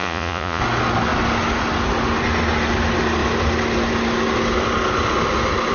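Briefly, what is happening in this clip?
Volkswagen Crafter van running steadily at idle, its hum growing louder and quieter in turns.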